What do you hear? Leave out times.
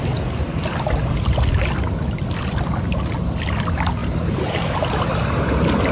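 Small waves lapping and washing onto the sand at the water's edge, swelling a few times, over a steady rumble of wind on the microphone.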